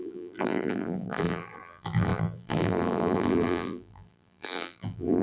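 IKEA kitchen drawers being pulled open and pushed shut on their runners, the cutlery and plastic utensils inside rattling, with several separate knocks and sliding sounds.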